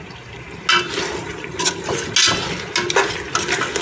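Chicken pieces being stirred in an aluminium pressure-cooker pot, the utensil knocking and scraping sharply against the metal side about five times after a quiet first second, over a faint frying sizzle.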